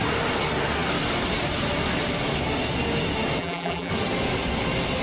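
Northrop Grumman E-2 Hawkeye's twin turboprop engines running at full power as it is catapulted off a carrier deck and climbs away: a steady, even engine noise with a faint high whine.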